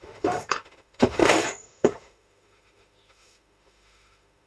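Clattering knocks with a metallic clink as wood and metal pieces are handled on a workbench: two bursts in the first two seconds, then only faint handling sounds.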